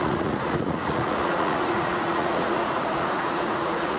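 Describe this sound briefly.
Jet airliners landing and rolling out on the runway: a steady, distant engine and rolling noise with a low hum through parts of it, broken by three brief gaps where the sound cuts out.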